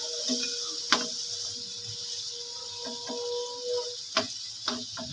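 Carrot sticks sizzling in hot oil in a nonstick frying pan, with a string of clicks and taps from a flat spatula scraping the pan as the fries are lifted out.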